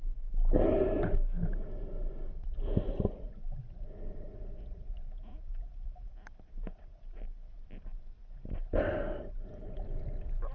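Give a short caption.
Underwater sound picked up through a GoPro housing.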